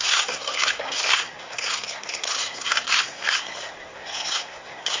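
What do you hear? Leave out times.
Kawada HRP-4 humanoid robot's electric joint motors whirring in many short, irregular bursts as it moves its arms and body into a pose.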